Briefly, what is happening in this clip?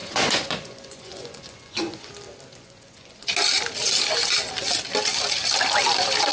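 A steel spoon stirring chocolate cereal in milk in a stainless steel bowl, clinking and scraping against the metal.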